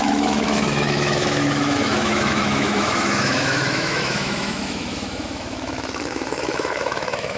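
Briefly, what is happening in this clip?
Light helicopter flying overhead: a steady rotor chop over the engine and turbine whine.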